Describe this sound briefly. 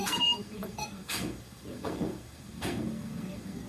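Keypad beeps of a RadioShack 12-262 weather alert radio as its buttons are pressed during setup: about six short, high beeps at uneven intervals.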